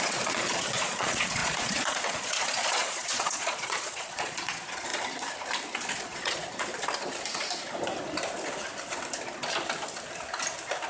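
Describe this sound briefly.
Hail and rain falling in a heavy thunderstorm: a dense, irregular crackle of small, sharp hits that never lets up.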